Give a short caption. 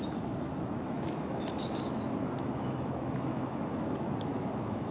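Steady low engine drone, like a boat motor running, with a few faint ticks and short high chirps over it.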